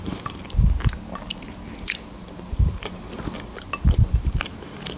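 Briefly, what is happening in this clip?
Close-miked eating: biting and chewing hard-boiled egg and grilled chicken breast, with many scattered wet mouth clicks and a few louder low knocks.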